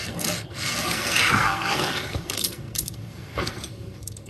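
Small plastic building bricks being handled off to the side: a rubbing rustle lasting about two seconds, then a few light clicks.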